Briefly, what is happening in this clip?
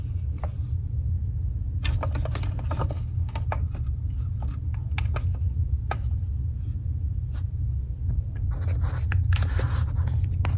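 Small objects being handled and set down: rustling, scraping and light clicks of stones and crystals placed on a moss-lined tray, in scattered spells over a steady low hum.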